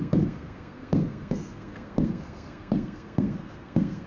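Stylus writing on a tablet: a series of short, sharp taps and scratches, about two a second and unevenly spaced, as words are handwritten.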